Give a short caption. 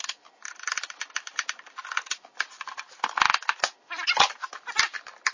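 Plastic housing of a Ryobi electric pressure washer being unscrewed with a hand screwdriver and turned over: irregular clicks, scrapes and rattles of the screwdriver and the plastic case being handled.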